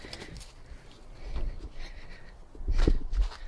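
Footsteps on gravel as someone walks with the camera, with irregular low rumbling thumps on the microphone that grow stronger in the second half.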